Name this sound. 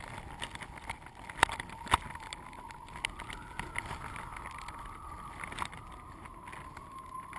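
wind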